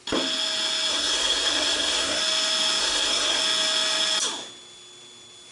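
Linear actuator's 24 V DC gear motor starting with a click and running with a steady whine for about four seconds, then winding down in pitch. It runs although its built-in limit switch has been opened: the zener diodes across the switch still let current through to the motor.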